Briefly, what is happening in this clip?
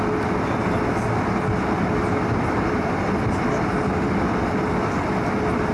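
Cabin noise in a Swiss A220-100 (Bombardier CS100) taxiing: the steady rumble and hum of its Pratt & Whitney PW1500G geared turbofans.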